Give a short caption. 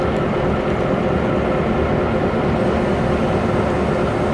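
Twin SSR S-class Streamliner diesel locomotives howling steadily at the head of a loaded grain train as they depart. Their EMD 16-567C two-stroke V16 engines hold an even, unbroken drone.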